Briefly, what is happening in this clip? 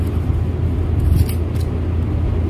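Scissors snipping through paper strips: a few short snips.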